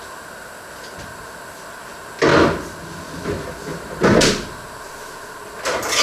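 Kitchen cupboard doors being opened and shut: two sharp bangs nearly two seconds apart, then about a second of rattling and clattering ending in another knock near the end.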